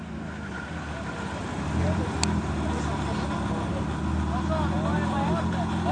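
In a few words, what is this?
car engine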